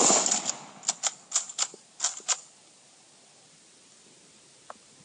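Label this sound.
shotgun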